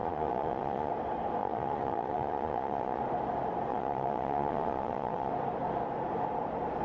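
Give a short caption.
SMRT C151 metro train (set 089/090) running at speed through a tunnel, heard from inside the car: a loud, steady rumble of wheels and motors. It carries the noise of a loud flat wheel, a wheel with a flat spot worn into its tread.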